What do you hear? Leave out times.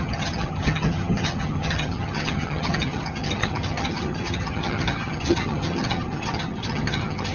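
Howard Miller 613-226 pendulum wall clock ticking steadily and faintly.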